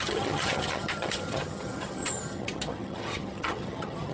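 A thin aluminium sheet strip is handled and bent by hand, giving irregular sharp metallic clicks and rattles. The loudest comes a little over three and a half seconds in, over a steady low background hum.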